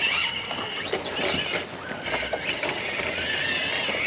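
Small electric motor of an Axial SCX24-based 1/24-scale RC crawler whining, its pitch rising and falling with the throttle, with a few sharp knocks about a second in as the truck climbs over rock.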